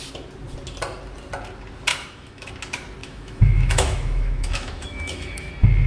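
Keys clicking and rattling as a key is worked in a door lock. About three and a half seconds in, a loud, deep rumble sets in suddenly with a thin high tone over it, and it swells again near the end.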